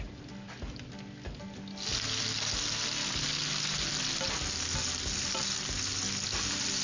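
Sliced red bell peppers and onions frying in bacon grease in a stainless steel skillet, sizzling loudly from about one and a half seconds in as they are stirred with a spatula.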